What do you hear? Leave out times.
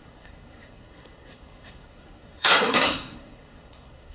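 Hand tools working the pad retaining pin out of a Yamaha XMAX 250 front brake caliper.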